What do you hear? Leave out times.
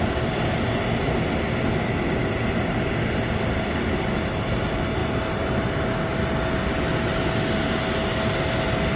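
A parked airliner's auxiliary power unit running steadily: a constant rushing noise with a single unchanging whine.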